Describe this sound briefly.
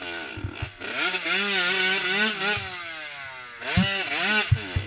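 Off-road motorcycle engine revving hard and easing off again and again, its pitch climbing and falling with the throttle.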